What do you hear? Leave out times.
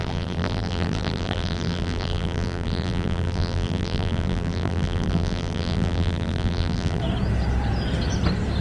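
Small birds chirping and trilling repeatedly over a low, steady rumble.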